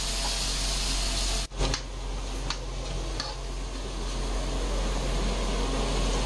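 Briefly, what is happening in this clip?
Food sizzling and simmering in metal kadhai woks over a wood-fired clay stove, with a ladle stirring, over a steady low hum.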